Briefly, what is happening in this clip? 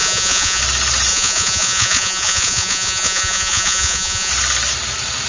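Small belt grinder running with a steady motor hum.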